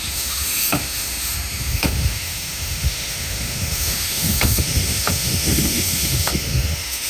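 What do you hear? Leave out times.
Steel knocks from a John Deere 410 loader's hydraulic cylinder as its rod is yanked outward as a slide hammer.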